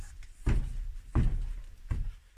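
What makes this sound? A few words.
thud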